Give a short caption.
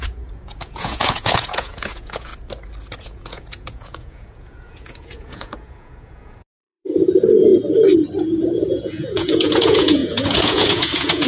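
Domestic pigeons cooing.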